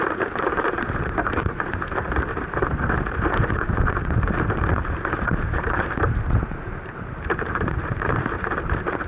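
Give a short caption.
Heavy rain pelting a car's roof and windshield, heard from inside the car as a dense, steady patter of drops.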